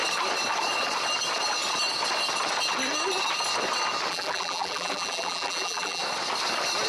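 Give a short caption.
Hooves of a group of Camargue horses on a paved road and the feet of people running beside them, mixed with the indistinct voices of a crowd. A steady high-pitched buzz runs underneath throughout.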